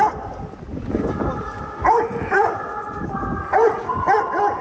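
Doberman barking about eight times, in quick pairs and singles, while being agitated by a decoy during protection (bite) training.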